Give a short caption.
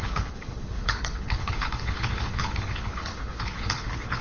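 Laptop keyboard typing: irregular runs of light key clicks with short pauses, over a steady low room rumble.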